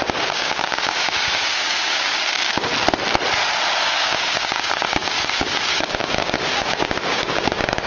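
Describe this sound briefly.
Aerial fireworks display: a dense, continuous crackle of bursting shells, with louder bangs scattered through it.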